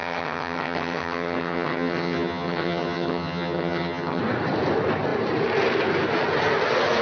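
Military fighter jets flying over in formation: a loud, steady roar with slow sweeps in pitch as the aircraft pass.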